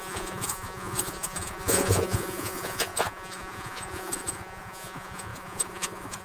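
A garden hose and its metal fittings being handled and tucked behind wall pipes: scattered light metallic clicks and clinks with rustling of the hose, and a soft knock about one and a half seconds in.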